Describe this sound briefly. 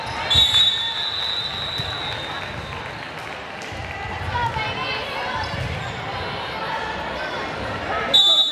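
Volleyball match in a gym: a steady, echoing murmur of player and crowd voices, with sharp ball hits.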